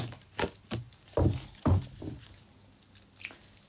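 Tarot cards being shuffled and flicked out of the deck: about six sharp card snaps and slaps in the first two and a half seconds, then fainter rustling clicks.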